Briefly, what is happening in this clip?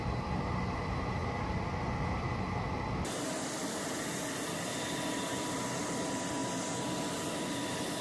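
Loud, steady running noise of Navy MH-60S helicopter turbine engines and rotors on a flight line, broken by hard edits.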